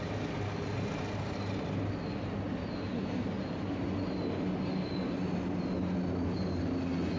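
Alco diesel freight locomotives approaching and passing slowly, their engines running with a steady low hum that grows gradually louder. A faint high wheel squeal comes in from about one and a half seconds in.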